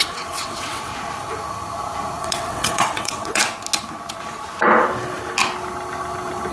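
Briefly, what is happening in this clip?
Irregular sharp clicks and scrapes of a small hand tool working along a plastic blend-door actuator housing, cutting away the silicone glue that holds the cover on.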